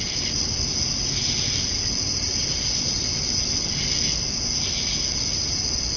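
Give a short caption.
Steady high-pitched chorus of crickets calling at night.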